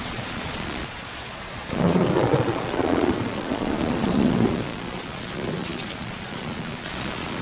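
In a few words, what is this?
thunderstorm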